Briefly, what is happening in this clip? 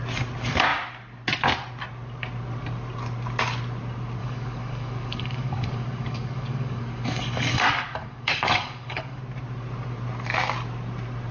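Chef's knife cutting bell peppers on a plastic cutting board.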